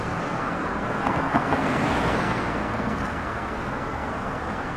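Road traffic noise: cars driving past close by, the nearest one loudest about one and a half seconds in.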